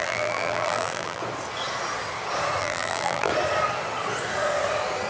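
Several electric RC off-road cars racing together: overlapping high-pitched motor whines that rise and fall as the cars accelerate and brake.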